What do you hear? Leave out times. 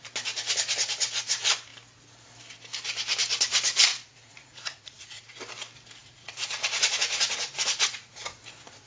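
Hand-sanding the edges of a white-painted wooden block with a small piece of sandpaper.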